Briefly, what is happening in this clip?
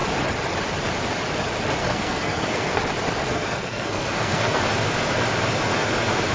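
Steady rushing, water-like noise of slurry being pumped in an industrial sump by a heavy-duty submersible slurry pump.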